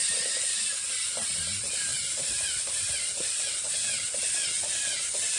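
Lego EV3 Theo Jansen-style eight-legged walker running: the steady whir and clatter of its motors, plastic gears and leg linkages, with its feet tapping the wooden floor in a rhythm that kind of sounds like a horse when it gallops.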